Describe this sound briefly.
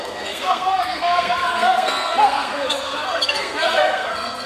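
Basketball being dribbled on a hardwood gym floor, with sneakers squeaking and players and spectators calling out, all echoing in a large gym.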